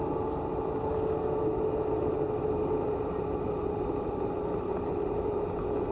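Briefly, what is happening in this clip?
Airliner engines droning steadily: a constant whine over a low rumble.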